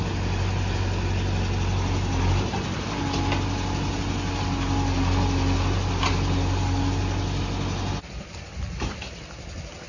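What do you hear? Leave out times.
Heavy diesel engine of a backhoe loader or tipper lorry, running.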